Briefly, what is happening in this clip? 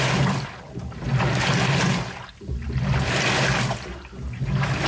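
LG Turbodrum direct-drive top-loading washer agitating a load in water.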